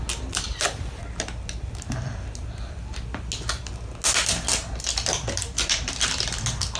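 Shiny plastic wrapping of a LOL Surprise Underwraps ball crinkling and rustling in fits as it is peeled off by hand, with a denser burst of crinkling about four seconds in.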